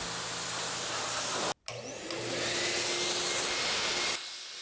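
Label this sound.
car dryer blower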